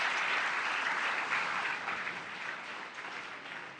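Audience applauding at the close of a lecture, the clapping fading away toward the end.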